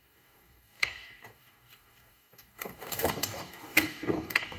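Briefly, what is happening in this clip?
Two sharp clicks as a car battery's wire carry handles are pulled up.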